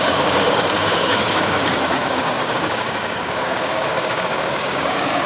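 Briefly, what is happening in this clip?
Sonalika DI 750 tractor's diesel engine running under load while its rear rotavator churns through the soil.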